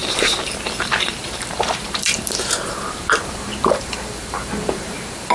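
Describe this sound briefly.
Close-miked eating: chewing and lip-smacking of braised chicken adobo and rice eaten by hand, with irregular wet clicks and smacks.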